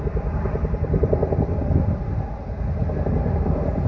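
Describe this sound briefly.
Two Boeing CH-47 Chinook tandem-rotor helicopters flying past, their rotor blades beating in a steady, rapid thudding.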